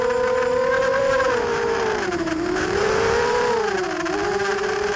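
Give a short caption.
Brushless motors and 5-inch propellers of a 250-size FPV quadcopter (EMAX MT2204 2300KV motors), heard from the camera on board: a loud, steady buzzing whine.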